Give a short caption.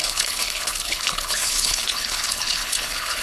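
Bacon and eggs frying in a pan, sizzling steadily with many small crackles and pops.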